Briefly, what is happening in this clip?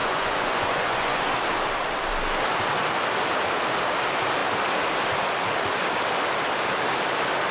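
Shallow river water rushing steadily over a gravel bed.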